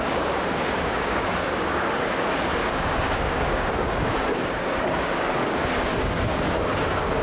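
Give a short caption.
Surf and rushing sea water with wind buffeting the microphone, over the faint steady drone of a center-console boat's twin outboard motors.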